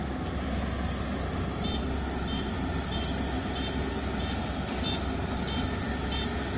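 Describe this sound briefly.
Kubota ER470 combine harvester running steadily while cutting rice, its diesel engine and threshing machinery giving a deep, even mechanical drone.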